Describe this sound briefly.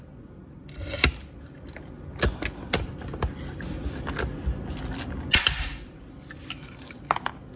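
Hand pop-rivet tool setting new rivets in an aluminium motorcycle silencer.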